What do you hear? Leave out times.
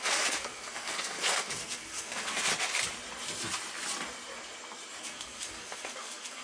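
Hand and screwdriver work inside a gas furnace cabinet around the exhaust fan assembly: scattered clicks, taps and rustles.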